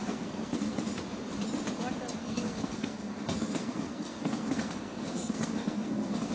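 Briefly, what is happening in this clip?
Narrow-gauge toy train running, heard from inside the carriage: a loud, steady rumble of wheels on the rails with scattered clicks from the track, starting suddenly.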